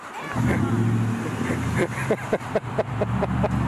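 Lifted pickup truck's engine running steadily with a low drone that comes in about half a second in. Short bursts of voices and laughter sound over it.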